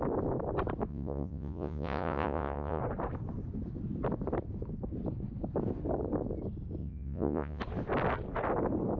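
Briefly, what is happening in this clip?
Strong wind buffeting the microphone, with a steady low rumble that surges in irregular gusts.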